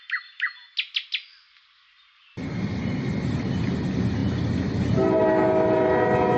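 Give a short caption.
Small electric motor of a toy tractor running with a steady whine under load.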